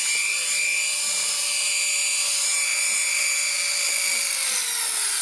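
Walkera 4F200LM electric RC helicopter giving a steady high motor-and-rotor whine as it hovers low over the ground. About four and a half seconds in, the whine starts falling in pitch as the motor and rotor wind down after it sets down.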